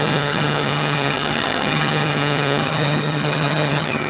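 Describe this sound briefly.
A BMW K1600 GTL's inline-six engine pulls away through the gears.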